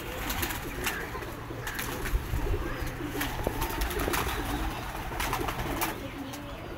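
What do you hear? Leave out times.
A flock of domestic pigeons cooing steadily in a low murmur, with a few short sharp clicks scattered throughout.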